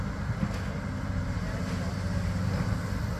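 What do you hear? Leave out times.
Long-reach demolition excavator's diesel engine running steadily as it works, with occasional knocks and clatters of debris being pulled down.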